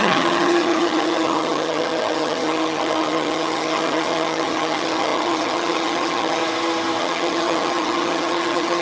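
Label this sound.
car engine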